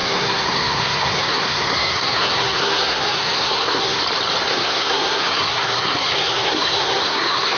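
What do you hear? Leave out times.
Water running and trickling steadily into a small backyard fish pond, an even rushing that holds unchanged throughout.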